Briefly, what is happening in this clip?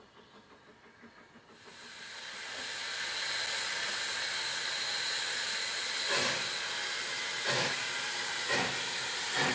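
Coal Tank steam tank locomotive.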